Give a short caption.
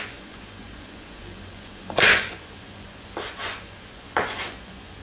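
Kitchen knife chopping broccoli on a wooden cutting board.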